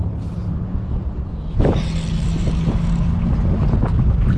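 A boat engine idling with a steady low hum, and wind buffeting the microphone from about two seconds in.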